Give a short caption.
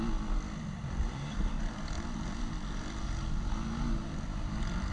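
KTM 250 SX-F four-stroke single-cylinder motocross engine under race load, its pitch rising and falling over and over as the bike accelerates and slows for corners, heard from a helmet-mounted camera.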